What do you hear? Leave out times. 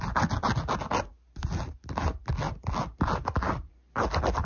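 Fast, aggressive scratching and rubbing right at the microphone, a dense run of quick strokes broken by a few sudden short gaps.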